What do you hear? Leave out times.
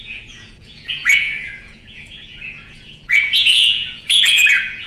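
Caged red-whiskered bulbul singing.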